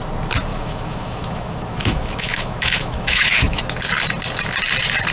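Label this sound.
card pack wrapper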